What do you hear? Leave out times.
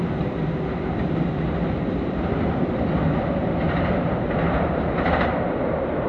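DART Kinkisharyo light rail trains running on the tracks, their wheels rumbling and clicking over the rail joints. The sound grows louder.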